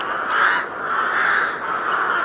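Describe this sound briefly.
A large flock of crows cawing together at their roost, many calls overlapping into a continuous din.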